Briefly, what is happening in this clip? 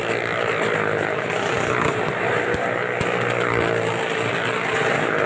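Motorcycle engines running loud and steady as the riders circle the vertical wooden wall of a well-of-death pit, the pitch rising and falling a little with the throttle.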